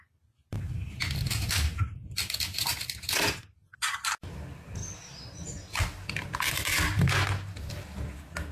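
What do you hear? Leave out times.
Velcro-joined plastic toy fruits being cut with a plastic toy knife: the velcro rips as the halves pull apart, mixed with clicks and clatter of plastic pieces on plastic cutting boards. It comes in separate bursts.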